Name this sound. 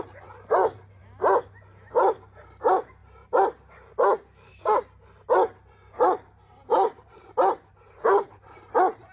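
dog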